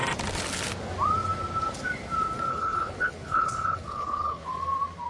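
Someone whistling a short, simple tune, a single thin line that wavers and drifts slowly lower in pitch toward the end. A brief noisy rush comes just before the whistling starts.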